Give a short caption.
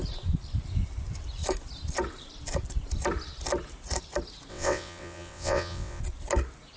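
Cleaver chopping ginger into small cubes on a wooden end-grain cutting board.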